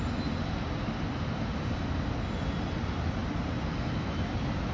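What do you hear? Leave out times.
Steady outdoor ambient noise high above a city: an even low rumble with a faint hiss over it and no distinct events.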